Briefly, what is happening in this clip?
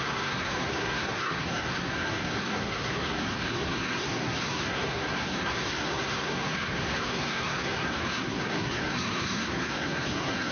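Covered hopper cars of a freight train rolling steadily past, their steel wheels running loud and continuous on the rails, with a thin steady high-pitched tone over the rolling noise.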